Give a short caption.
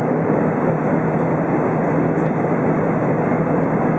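Steady cabin noise inside an Airbus A320 descending on approach: the engines and the airflow along the fuselage make a dense, even rush, heard from a window seat over the wing.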